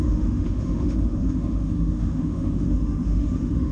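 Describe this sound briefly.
Steady wind rumble on the camera microphone, with a faint hum of tyres rolling on a wet road, as a bicycle rides along.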